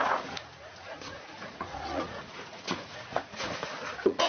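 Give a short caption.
Kitchen utensils and pots clinking and knocking at irregular intervals, as in food being handled and stirred.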